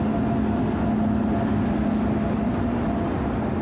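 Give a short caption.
Express passenger train pulling into a station platform, its coaches rolling steadily past.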